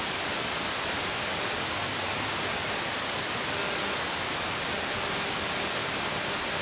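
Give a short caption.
Steady, even hiss on the nest camera's outdoor microphone.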